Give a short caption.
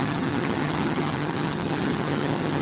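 Steady rushing of a nearby river, an even, unchanging noise, with faint high chirps now and then.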